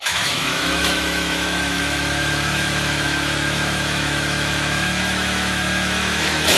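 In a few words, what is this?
ice auger engine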